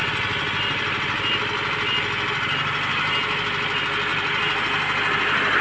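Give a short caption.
Kubota DC-70 Pro combine harvester's diesel engine running steadily as the tracked machine crawls down aluminum ladder ramps into a rice field.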